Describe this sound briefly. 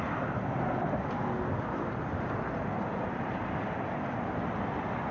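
Steady city street ambience: a continuous wash of traffic noise with no distinct events standing out.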